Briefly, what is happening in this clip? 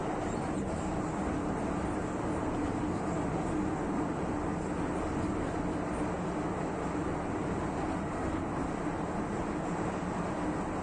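MTR Tsuen Wan line M-Train (Metro-Cammell EMU) running at steady speed through a tunnel, heard from inside the car: a steady, loud rumble of wheels and tunnel noise with a faint steady hum underneath.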